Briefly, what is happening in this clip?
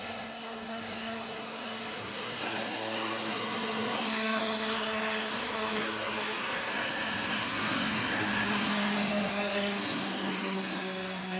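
Ultralight trike's engine and propeller running.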